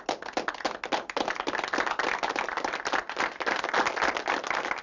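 Applause: many hands clapping in a dense, steady patter.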